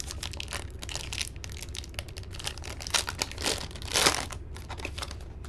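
Foil trading-card pack wrapper crinkling and tearing as it is opened by hand, with a louder crinkle about four seconds in.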